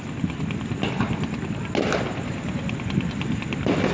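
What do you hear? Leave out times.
Distant fireworks shells bursting.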